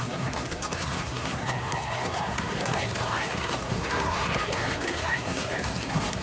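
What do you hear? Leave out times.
A herd of Chincoteague ponies and riders' horses moving past at close range, hoofbeats sounding as scattered sharp clicks, under people calling out and talking throughout.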